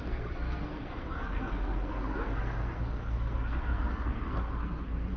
Treptower Str., Berlin - playground
playground ambience at Treptower Strasse. this recording is part of a sonic exploration of the area around the planned federal motorway A100.
(SD702 DPA4060)